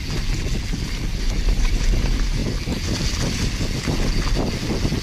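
Mountain bike descending a dry dirt trail at speed: wind buffeting the camera microphone over the tyres rolling on dirt and leaf litter, with a continuous irregular rattle of the bike over the bumps.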